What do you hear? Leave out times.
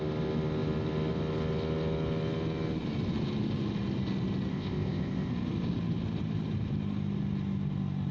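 Honda Vario 110 carburetted scooter's single-cylinder four-stroke engine running through an AHM standard racing exhaust while riding under throttle.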